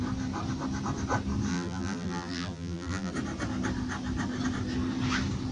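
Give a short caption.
Pencil strokes scratching on paper in quick repeated runs, over a steady low hum.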